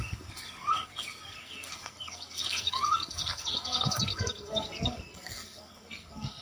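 Birds chirping faintly, with a flurry of quick high chirps around the middle.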